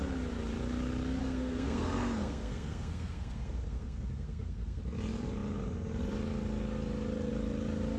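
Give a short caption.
Lifted Polaris side-by-side's engine revving as it churns through a deep mud hole on tall mud tyres.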